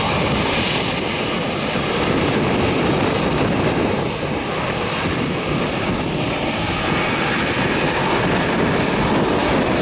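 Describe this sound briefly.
Airbus A319 jet engines running as the airliner rolls past close by after landing.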